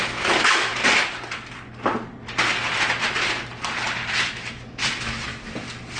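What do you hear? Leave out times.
A sheet of parchment paper being handled and crinkled, rustling in a long run of irregular bursts.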